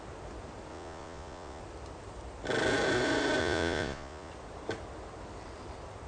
Creaking tree 1 internal and external, Vogelsang, Zehdenick, Germany - Same recording; external atmosphere sounds alone
Recorded with DPA4060 mics.
Brandenburg, Deutschland, 25 August, ~13:00